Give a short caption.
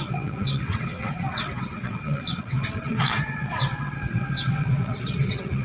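Eurasian tree sparrows chirping in quick, short, falling calls, over a steady high-pitched whine and a low rumble.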